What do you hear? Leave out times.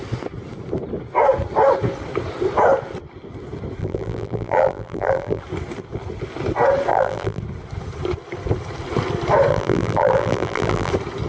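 A dog barking repeatedly, often two barks close together, over the steady running of a John Deere tractor's engine as it pulls a manure spreader by.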